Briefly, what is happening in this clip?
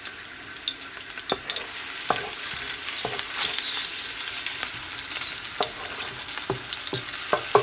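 Sliced onions and cumin seeds sizzling in hot oil in a large metal pot.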